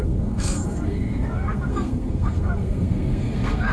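Short honking calls come in three groups, about a second apart, in the second half, over a steady low rumble.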